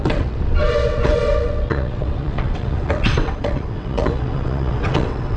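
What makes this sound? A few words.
meat cleaver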